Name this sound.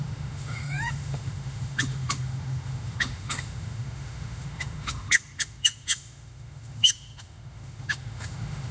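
monkey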